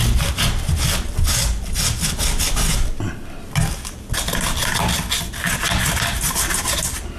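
Microfibre cloth rubbed briskly back and forth over a washing machine's plastic detergent dispenser housing, cleaning it in quick repeated strokes, with a brief pause about three seconds in.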